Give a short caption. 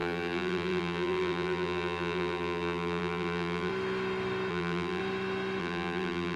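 Speedboat engine running steadily under way, heard from on board.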